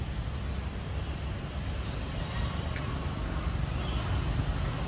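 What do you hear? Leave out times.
Outdoor background noise: a steady low rumble with a faint, steady high insect drone.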